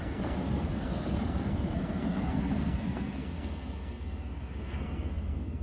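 Wind buffeting the microphone over the steady wash of surf breaking on a sand beach. A single short, high seabird call sounds near the end.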